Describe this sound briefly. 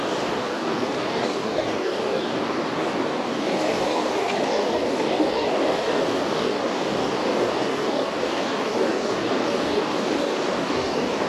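A fast, shallow river run rushing over rocks: a steady wash of flowing water.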